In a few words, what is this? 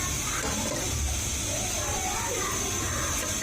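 spoon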